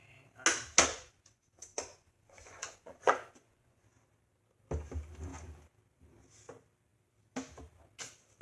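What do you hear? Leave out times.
Wooden portable tabletop easel being handled and opened: irregular knocks, clicks and scrapes of its wooden frame and hardware, with a few sharper knocks.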